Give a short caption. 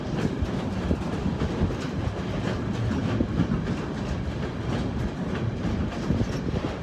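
Long freight train of container wagons rolling past, with a steady rumble and a constant run of wheel clicks.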